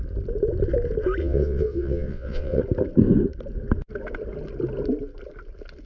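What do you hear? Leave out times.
Water gurgling and sloshing over a steady hum.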